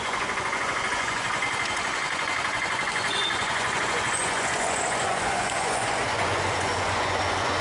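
Diesel locomotive at the head of a passenger train passing close, its engine running and wheels rumbling and clattering over the track, with a rapid rhythmic pulsing for the first few seconds. A low engine hum grows stronger near the end as the locomotive draws level.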